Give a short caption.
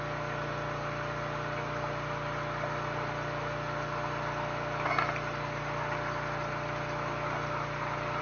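High-pressure sewer jetter's engine-driven pump running steadily while jetting a clogged drain line.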